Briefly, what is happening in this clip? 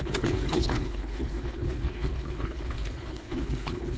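Mountain bike riding along a dirt trail: a steady low rumble of tyres and frame on the camera mount, with scattered clicks and rattles.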